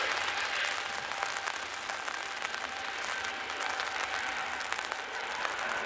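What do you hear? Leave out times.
Twin jet engines of an easyJet Airbus A320-family airliner spooling up for take-off.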